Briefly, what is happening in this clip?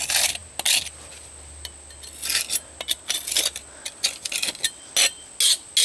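A hand tool scraping and clicking against clay patio bricks as they are pried loose from their sand bed.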